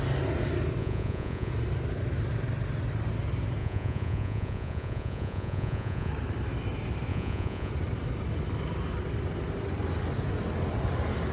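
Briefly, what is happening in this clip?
A road vehicle driving along: steady engine and road noise with a low rumble.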